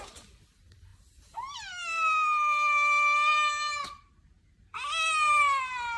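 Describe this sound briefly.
Siamese-mix kitten meowing over and over.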